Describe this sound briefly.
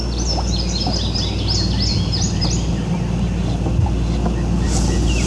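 Wild birds chirping and trilling in rapid runs of short high notes, over a steady low background hum.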